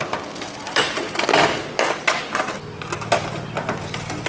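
Skateboard on skatepark ramps: a run of sharp wooden clacks and knocks from the board hitting and popping, loudest in the first half, with the wheels rolling between them.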